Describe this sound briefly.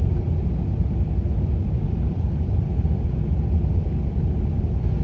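Steady low rumble of road and engine noise heard inside a moving vehicle's cabin while driving along a highway.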